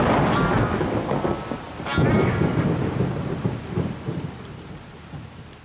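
Two rumbling thunderclaps with rain: one about a third of half a second in, then a louder one about two seconds in. Each rolls off and the sound fades away toward the end.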